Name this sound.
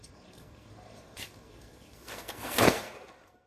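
firecracker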